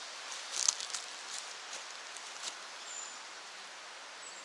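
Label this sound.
footsteps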